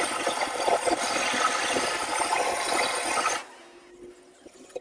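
Gas blowtorch hissing steadily while it burns paint off a motorcycle fuel tank, cutting off abruptly about three and a half seconds in.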